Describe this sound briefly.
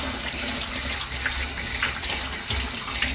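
Tap water pouring steadily from a micro-bubble faucet attachment onto a dish being rinsed by hand, with a few light clicks.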